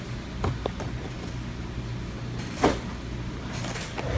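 Handling noises as the contents of a Yu-Gi-Oh! mystery box are moved about: a few soft knocks, a brief rustle about three seconds in, and a sharper knock near the end, over a steady low hum.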